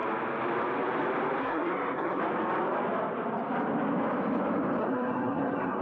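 Turbojet engines of a formation of Aermacchi MB-339 PAN jet trainers passing overhead: a loud, steady rushing noise with slowly shifting tones, dropping off right at the end.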